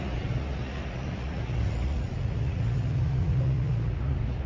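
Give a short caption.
City street traffic: cars passing at intervals over a steady background rumble.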